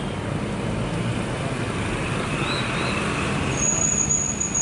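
A motor vehicle engine running steadily over outdoor background noise. A thin, high, steady tone joins about four seconds in.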